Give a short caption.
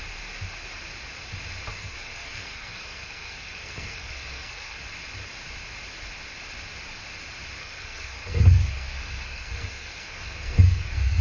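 Small waterfall pouring into a rocky creek, a steady rushing hiss.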